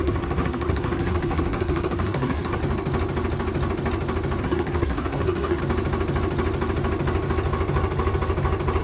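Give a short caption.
Tractor engine running steadily with a fast, even low chugging while the model tractor pulls a cultivator through sand.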